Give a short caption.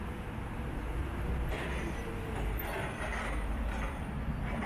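Road traffic.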